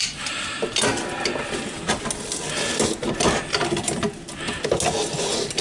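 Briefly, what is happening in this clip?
Irregular metal clicks and clinks of pliers working at the centre hub of a table fan's wire guard.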